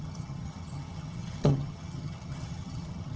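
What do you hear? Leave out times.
Thrown knives hitting the target.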